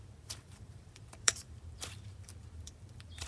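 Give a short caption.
Slime being kneaded and stretched by hand, a basic slime worked together with soft clay into a butter slime. It makes irregular sticky clicks and small pops.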